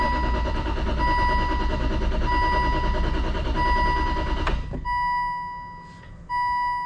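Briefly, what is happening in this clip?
Aston Martin V8 Vantage dry-sump V8 with the ignition on: a few clicks.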